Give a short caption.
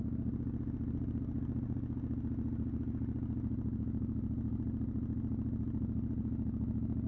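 Triumph Scrambler 1200 XC's 1200 cc parallel-twin engine running at low revs.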